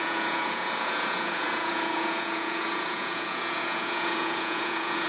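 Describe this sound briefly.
Cyclone WHE-252 waste heat steam engine running steadily on a dynamometer under load, making about 6 horsepower net on 200 psi, 600°F steam: an even hiss and whir with a steady low hum.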